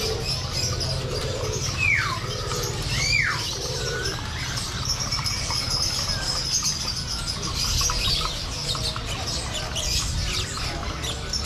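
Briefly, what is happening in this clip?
Many caged birds chirping and whistling at once.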